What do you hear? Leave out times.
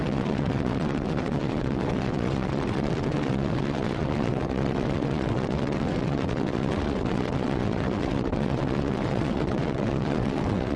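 Motorboat running at speed: a loud, steady rush of wind on the microphone over the boat's engine and hull noise.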